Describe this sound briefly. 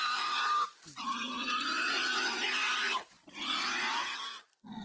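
A black pig squealing in distress as it is grabbed and held down.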